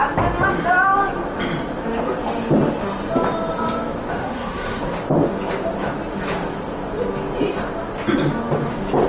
Nijo dori, Kyoto - bar, downtown Kyoto